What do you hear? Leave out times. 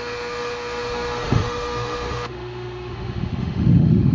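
Truck-mounted Gardner Denver blower running under load, pushing cement through the fill line between dry bulk trailers.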